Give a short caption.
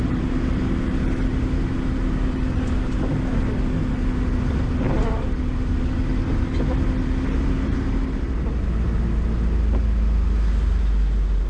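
Mercedes-Benz Atego expedition truck's diesel engine running steadily under way, with heavy low rumble and road noise heard from inside the cab.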